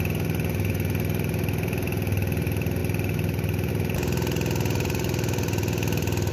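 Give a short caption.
Small fishing boat's engine running steadily under way, over a hiss of rushing water.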